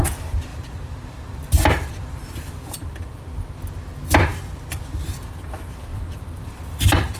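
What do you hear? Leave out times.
Chef's knife dicing raw potatoes on an end-grain wooden cutting board.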